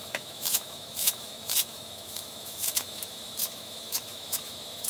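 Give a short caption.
Camp cooking at a stainless steel pot.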